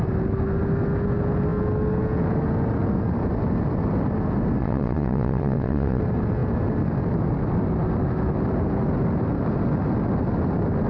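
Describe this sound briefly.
Suzuki GSX-R 750's inline-four engine at highway speed, its note climbing slowly several times as the bike accelerates in a high gear. Heavy wind rush covers much of the engine.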